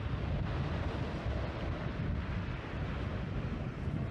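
Wind buffeting the microphone: gusty low rumbling over a steady broad rushing noise.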